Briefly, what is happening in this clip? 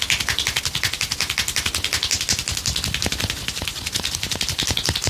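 Fast hand chops and slaps on a bare arm during a massage.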